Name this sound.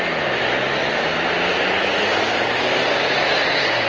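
airplane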